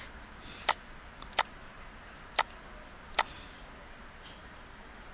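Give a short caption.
Computer mouse clicking.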